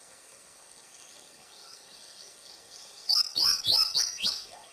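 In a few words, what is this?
songbird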